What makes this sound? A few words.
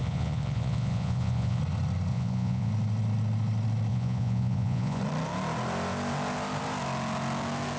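race engine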